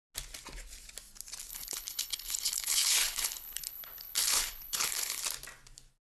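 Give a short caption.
Trading-card pack wrappers being torn open and crinkled, with cards shuffled between the hands.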